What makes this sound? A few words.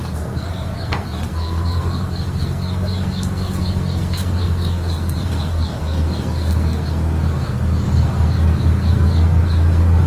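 bird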